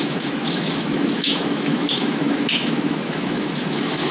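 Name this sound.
straight razor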